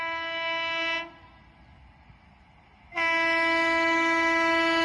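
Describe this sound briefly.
Horn of a WAP-7 electric locomotive sounding three long blasts as it approaches at speed, each louder than the one before.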